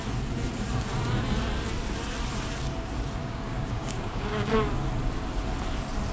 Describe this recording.
A hive of bees in the back yard at Cambria Rd. Bees, schoolyard, birds, planes. A hot day after morning storms. WLD 2014. Roland R-9 with electret stereo omnis